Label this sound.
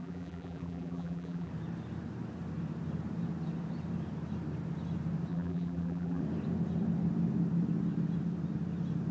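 vehicle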